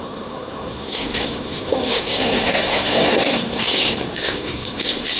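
Newspaper wrapping crinkling and rustling in irregular bursts as it is handled and pulled from a cardboard box, starting about a second in.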